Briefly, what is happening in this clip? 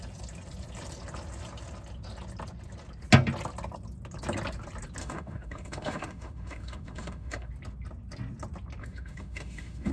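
Old automatic transmission fluid draining from the tilted pan of a 2003 Ford F-150's 4R70W transmission into a drain pan: a steady trickle with irregular drips.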